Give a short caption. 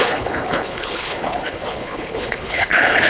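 Puppies playing rough.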